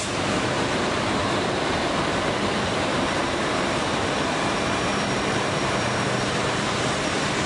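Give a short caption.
WEEKE Optimat BHX 560 through-feed CNC drilling machine running: a steady, even rushing noise.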